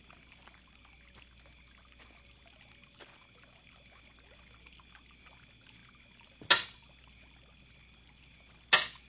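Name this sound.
crickets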